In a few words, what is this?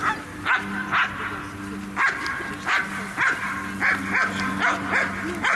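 dog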